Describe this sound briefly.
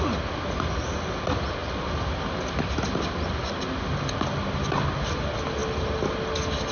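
Tennis racket strokes on a tennis ball during a rally.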